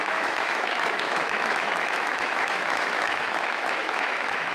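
Audience applauding: a loud, steady wash of many hands clapping.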